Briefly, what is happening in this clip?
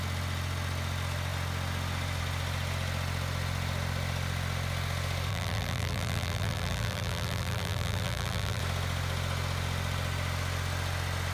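Lamborghini 5CTL crawler tractor's engine idling steadily.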